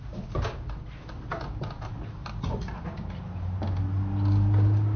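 Footsteps knocking irregularly on steep stairs as someone climbs, about two a second, with a low steady hum swelling in near the end.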